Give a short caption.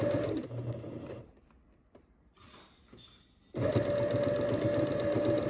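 Electric sewing machine stitching a seam through two layers of fleece, running at a steady speed.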